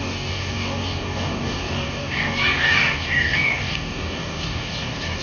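A chicken calls once, starting about two and a half seconds in and lasting a little over a second, over a faint steady background hum.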